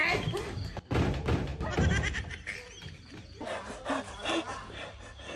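Frightened shouting and wailing voices. There are two heavy thuds, about half a second in and again about one and a half seconds in, from a door being slammed shut.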